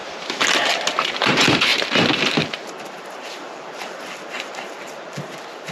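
Crinkling, crunching handling noises for about two seconds, then only a few faint ticks.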